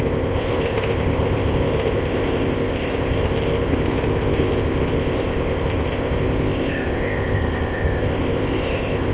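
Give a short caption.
Steady low mechanical hum over an even background noise, with no speech.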